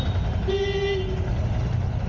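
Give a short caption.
Road traffic running steadily.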